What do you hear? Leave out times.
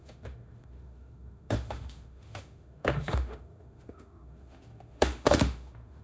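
Dry brown rice scooped and poured.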